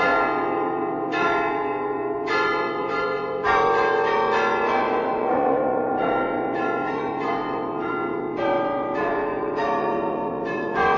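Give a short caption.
Church bells ringing a continuous peal.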